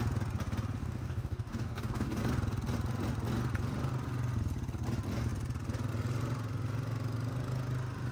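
ATV engine running steadily as the four-wheeler drives along a rough wooded trail, heard from on board, with a few scattered knocks.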